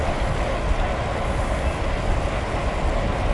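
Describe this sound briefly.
Steady rolling noise of a bicycle riding on a paved trail, a continuous hum with wind rumbling on the microphone and a few faint ticks.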